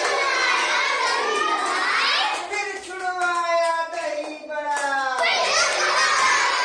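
A group of children chanting a rhyme together, with hand claps. The voices hold long notes and swoop upward in pitch twice, about two seconds in and again near the end.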